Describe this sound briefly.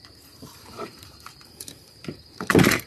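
Steady high-pitched insect trill of crickets in the background.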